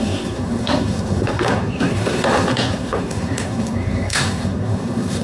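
Snow crab legs being cracked open by hand and cut with crab shears: a handful of sharp, separate cracks and snips of shell.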